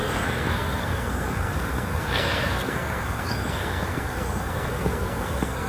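Outdoor ambience: a steady low rumble, faint high chirps of small birds, and two short breathy huffs, one about a third of the way in and one near the end.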